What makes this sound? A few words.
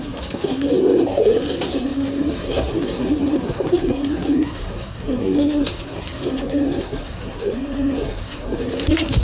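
pigeon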